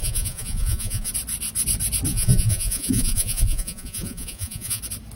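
Felt-tip marker rubbing back and forth on paper while colouring in a shape, in quick irregular strokes that die away near the end.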